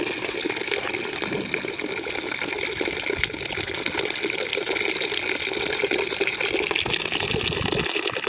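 Partly boiled-down maple sap pouring in a steady stream from the evaporator pan's drain valve into a plastic five-gallon pail, splashing and frothing as it fills.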